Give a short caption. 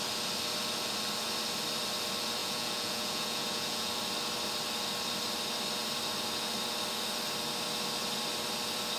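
TIG welding arc from a 1980s Miller EconoTwin stick/TIG welder burning steadily.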